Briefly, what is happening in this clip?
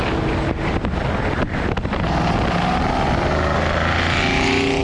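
A car driving.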